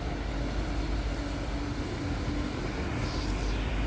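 Diesel intercity coach driving slowly past on wet pavement: a steady low engine rumble with tyre noise, and a brief hiss a little over three seconds in.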